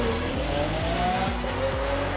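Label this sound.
race car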